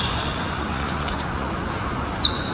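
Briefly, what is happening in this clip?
Badminton play in a sports hall.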